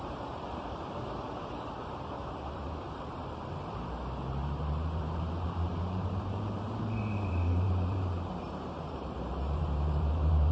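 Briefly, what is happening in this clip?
City street traffic heard from above: a steady hum of passing cars.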